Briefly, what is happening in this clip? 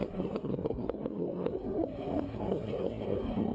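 2001 Honda CR500's 500 cc single-cylinder two-stroke engine under way, its pitch rising and falling as the throttle is worked.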